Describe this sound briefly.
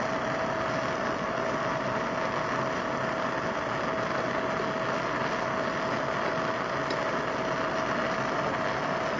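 Bernz-O-Matic propane hand torch firing into a small pipe furnace: a steady roar of flame.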